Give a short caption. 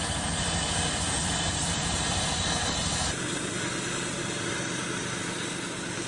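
Plasma cutter torch cutting an aluminium alloy wheel, a steady hiss of compressed air and arc.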